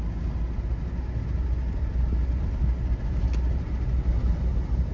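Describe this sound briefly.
Steady low road and engine rumble inside a moving car's cabin.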